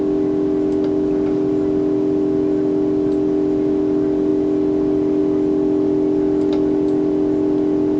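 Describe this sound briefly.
Upright MRI scanner's gradient coils sounding during a sagittal T2-weighted imaging sequence.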